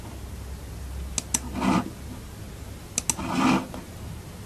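Computer mouse button clicking twice in quick press-and-release pairs, about one and a half seconds in and again near three seconds in, as guide lines are erased in SketchUp. Each pair is followed by a soft swell of noise.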